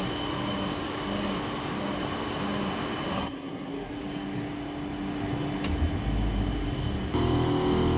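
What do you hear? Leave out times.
CNC vertical machining centre cutting connecting rods held in a hydraulic fixture, with coolant spraying.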